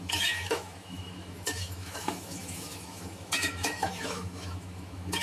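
Metal ladle stirring chana dal and boiled potatoes in a hammered aluminium pot, with several short bursts of scraping and clinking against the pot. The dal is being fried in its masala before water goes in.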